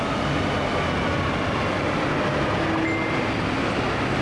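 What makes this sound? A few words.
truck engine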